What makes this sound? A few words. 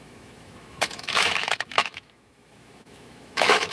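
metal parts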